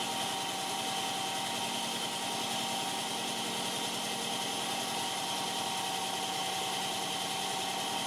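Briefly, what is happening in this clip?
Hydraulic system of a Mack CXN613 hook-lift truck running steadily, pump whine over the engine, while the hook-lift arm lowers to its stowed position. The tone stays even throughout.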